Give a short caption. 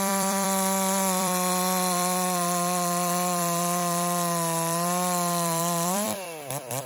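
XS660 two-stroke chainsaw at full throttle cutting through a log, its engine pitch sagging several times under load early in the cut.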